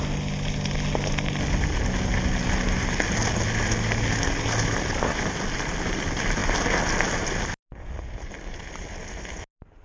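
Mountain bike tyres rolling fast over a gravel road, with wind rushing over the microphone: a steady, gritty hiss. It cuts off abruptly about seven seconds in, comes back quieter for a couple of seconds, then drops to near silence near the end.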